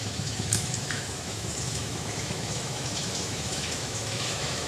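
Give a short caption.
Potato sev dough pressed from a sev maker into hot oil, the strands sizzling steadily as they fry.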